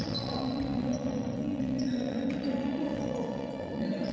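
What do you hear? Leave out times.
A basketball being dribbled on a sports-hall court, the bounces echoing in the large hall. Players' shoes squeak on the floor many times as they run.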